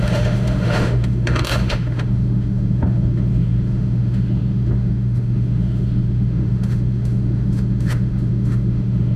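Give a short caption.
Steady low mechanical hum with a few light clicks and knocks.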